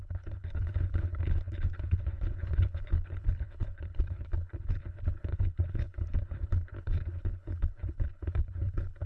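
Wind buffeting the microphone: a loud low rumble that gusts and flutters.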